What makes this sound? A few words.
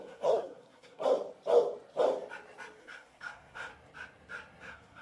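dog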